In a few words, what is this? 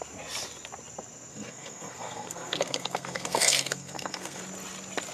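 footsteps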